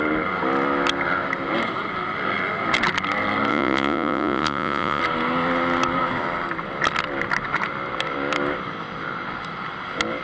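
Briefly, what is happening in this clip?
Honda CRF250 motocross engine, a four-stroke single, heard close up from a camera mounted on the bike, revving up and down over and over as the rider accelerates, shifts and backs off through the track.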